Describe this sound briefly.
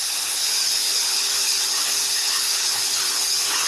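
Electric angle grinder grinding down a scrap-steel piece so it sits flat.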